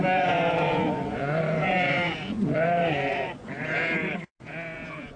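Several sheep bleating in overlapping, quavering calls. The sound cuts out abruptly twice in the second half.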